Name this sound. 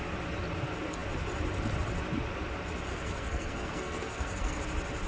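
pencil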